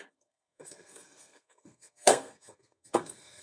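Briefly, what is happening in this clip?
Ford Maverick's plastic windshield cowl being worked by hand at its corner: scattered plastic clicks and light scraping, with three sharper clicks.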